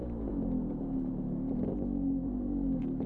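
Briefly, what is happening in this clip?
Yamaha RXZ's single-cylinder two-stroke engine under way, its pitch climbing through the gears and dropping suddenly at each upshift.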